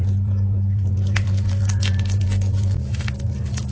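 Cooked crab shell being cracked and pulled apart by hand: a run of small, sharp crackles and clicks starting about a second in, over a steady low hum.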